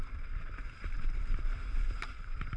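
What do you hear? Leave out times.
Mountain bike descending a dry dirt trail at speed: tyres rolling on dirt and the bike rattling and knocking over bumps, with wind buffeting the camera microphone.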